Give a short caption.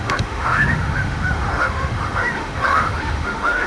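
A large flock of geese honking continuously, many short overlapping calls at once as the birds take off and fly. Low rumbles come and go underneath.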